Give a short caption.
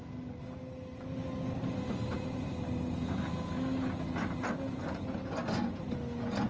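Hyundai crawler excavator's diesel engine running under working load with a steady pump whine, while the bucket and boom give sharp metallic knocks and clanks several times as it digs and dumps dirt.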